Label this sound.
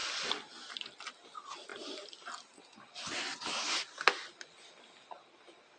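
dog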